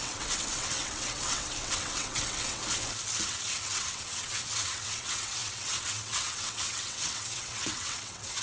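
Wet squishing and crackling of minced pork and chopped vegetables being kneaded by a plastic-gloved hand in a stainless steel bowl, with a steady low hum underneath.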